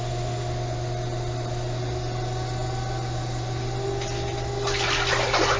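Electric potter's wheel running with a steady hum and faint whine. About four and a half seconds in, a brief burst of water splashing as a hand dips into the water bucket beside the wheel.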